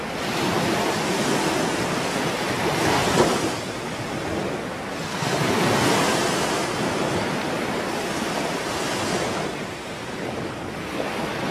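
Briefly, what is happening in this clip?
Sea surf breaking on a shore.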